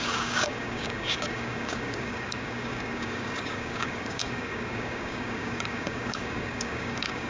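Folded paper instruction leaflet rustling briefly as it is pulled from the watch box, then about eight sharp single clicks spread irregularly over several seconds as the Casio MRW-200H's plastic case and rotating dive bezel are handled.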